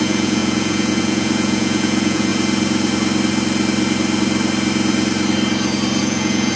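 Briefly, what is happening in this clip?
Samsung front-loading washing machine on a high-speed spin at 1350 rpm: a steady, loud machine hum and drone from the spinning drum and motor.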